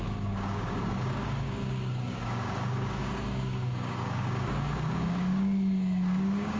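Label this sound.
diesel engine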